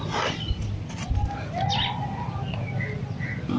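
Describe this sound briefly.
House sparrow fledgling chirping: short, high chirps at irregular intervals.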